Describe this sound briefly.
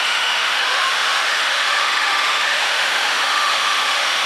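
Handheld angle grinder grinding down a weld bead on a steel plate: a steady grinding noise with a whine that wavers up and down in pitch as the disc is pressed into the metal.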